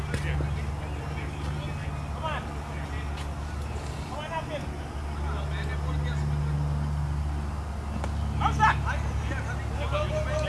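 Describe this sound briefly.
Players' voices calling and shouting across a cricket field.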